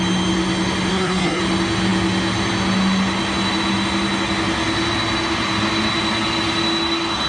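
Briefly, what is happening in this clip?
Boeing 747-400's jet engines running at taxi power as the airliner taxis close by: a steady, loud jet noise with a constant high whine over it.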